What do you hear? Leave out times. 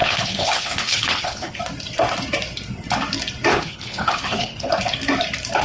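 Tempering (tadka) in a wok of hot oil.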